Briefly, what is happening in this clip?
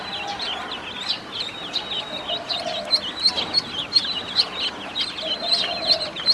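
A group of ducklings peeping constantly, many high chirps overlapping.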